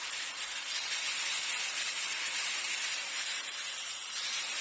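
Skil angle grinder running unloaded, held in the air: a loud, steady rushing hiss from the motor.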